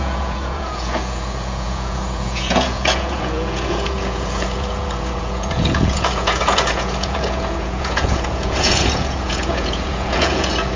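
Yanmar mini excavator's diesel engine running steadily under work as it digs into rubble, with several clanks and scrapes of the bucket against broken bricks and concrete.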